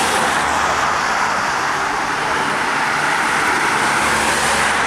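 An ambulance van driving past on the road, with steady tyre and engine noise and no siren.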